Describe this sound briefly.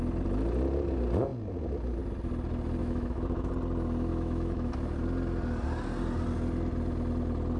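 Suzuki GSX-R1000 K8's inline-four engine running steadily while the motorcycle is ridden.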